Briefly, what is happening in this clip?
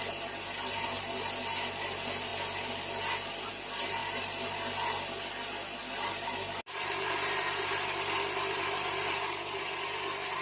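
Motorised grinding wheel running wet while a piece of rough Sungai Dareh agate is held against it and ground: a steady rasping hiss.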